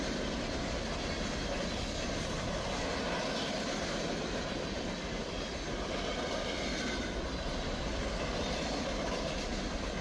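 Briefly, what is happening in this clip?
Freight cars of a fast-moving CSX train, mostly covered hoppers, rolling past close by: a steady, loud noise of steel wheels running on the rails.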